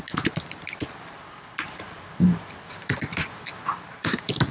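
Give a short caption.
Computer keyboard being typed on.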